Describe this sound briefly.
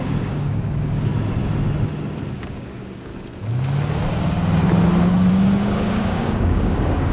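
Vehicle engine running steadily.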